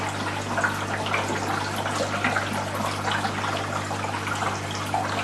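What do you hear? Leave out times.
Aquarium water trickling and dripping, with many small irregular splashes over a steady low hum.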